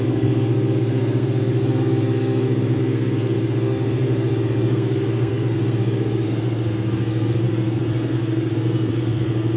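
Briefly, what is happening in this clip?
Cessna 206 Stationair's piston engine and propeller droning steadily at climb power just after takeoff, heard faintly, with a thin, steady high tone over it.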